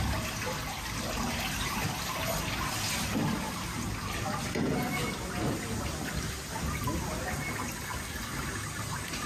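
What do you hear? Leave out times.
A stream of running water splashing onto a remora on a plastic cutting board as the slime is rinsed off its skin.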